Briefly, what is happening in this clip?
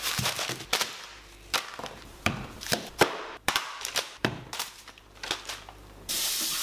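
A rapid string of kitchen handling sounds: sharp clicks, knocks and clatters of containers and dishes.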